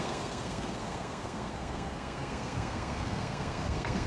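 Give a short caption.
Steady outdoor background noise of wind on the microphone and distant traffic.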